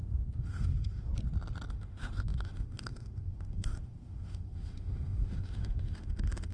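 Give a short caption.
Metal fishing pliers clicking and scraping on a hook set deep in a bass's mouth as it is worked free, with rough rubbing and handling noise from the fish held against the camera. A few sharp clicks stand out.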